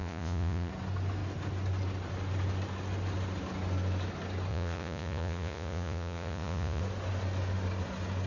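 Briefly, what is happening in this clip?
Kubota DC60 combine harvester's diesel engine running steadily as it cuts rice, a low steady drone that grows slightly fainter as the machine moves away.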